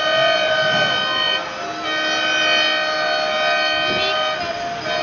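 Several ship horns sounding together as a steady, held chord of different pitches, a launch salute. The horns drop out briefly about two seconds in and again near the end, with crowd voices beneath.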